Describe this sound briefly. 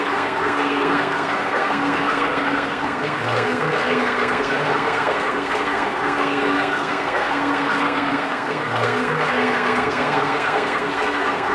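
Tap water running steadily into a basin, an even rushing splash.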